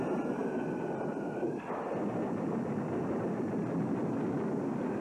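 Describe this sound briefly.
Old black-and-white film soundtrack.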